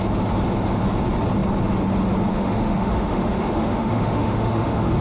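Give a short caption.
Car engine drone and tyre-on-road noise heard inside the cabin while cruising steadily at highway speed. It is a constant low hum under a broad rushing noise, with no change in pitch.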